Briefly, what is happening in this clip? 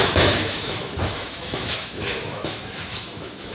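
Boxing punches landing on pads.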